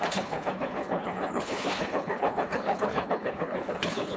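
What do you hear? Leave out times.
GNR Class N2 0-6-2T steam tank locomotive chuffing steadily as it pulls a train away, a fast even run of exhaust beats.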